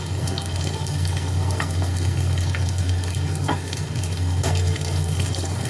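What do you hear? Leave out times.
Battered tofu deep-frying in hot oil in a pan, a steady crackling sizzle.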